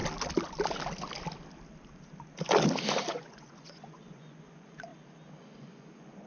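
Water splashing and sloshing against a kayak as a hooked bass is lifted out of the water, with a second short burst of splashing about two and a half seconds in. Faint lapping follows.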